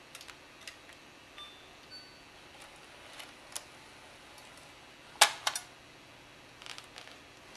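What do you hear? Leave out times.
Plastic clicks and snaps from the cassette compartment lid and latch of a Sony Digital8 DCR-TRV320 camcorder handled by hand. Scattered small clicks, with a few sharper snaps.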